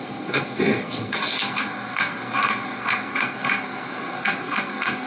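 Amiga 1200's floppy drive ticking as its head steps while booting a disk, a run of sharp, dry clicks about two to three a second.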